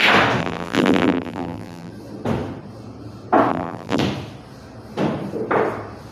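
A hard-hit pool shot: the cue ball cracking into Belgian-made resin balls, then the balls banging off the cushions and each other, a run of about eight sharp knocks, each with a short ring after it. The first two knocks are the loudest, and they fade in strength over the seconds that follow.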